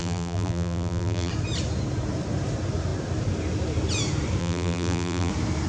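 Three short high-pitched animal calls, each falling in pitch, over a steady low rumble.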